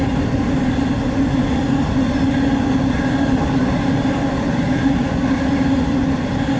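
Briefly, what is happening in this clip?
Coal train hopper wagons rolling past on the rails: a loud, steady rumble with a constant drone, unbroken throughout.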